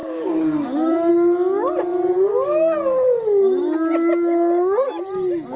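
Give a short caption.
Several hyenas calling over one another in continuous high, wavering yelps and whoops that keep sliding up and down in pitch.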